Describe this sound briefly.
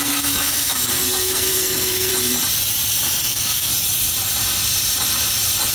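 Compressed air and water spraying from a travel trailer's outdoor shower head as the water lines are blown out with an air compressor.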